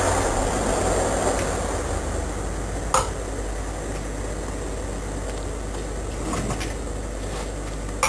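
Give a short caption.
Steady low hum and background rumble in a small shop, with two short, sharp knocks.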